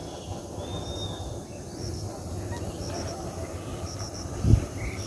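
Outdoor ambience: a steady low rumble with faint, short high chirps repeating about once a second. A single thump about four and a half seconds in is the loudest sound.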